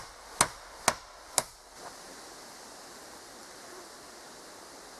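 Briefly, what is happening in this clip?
Hammer driving a nail into a wooden board.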